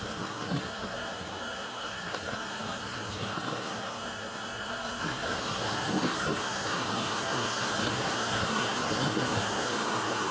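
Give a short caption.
Surf breaking and washing onto a rocky shore.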